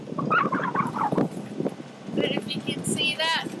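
Wind buffeting the microphone on a sailboat's open deck, in ragged gusts, with a short snatch of a voice near the end.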